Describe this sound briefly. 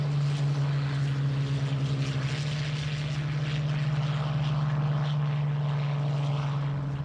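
Propeller-driven piston-engine fighter's engine running with a steady drone.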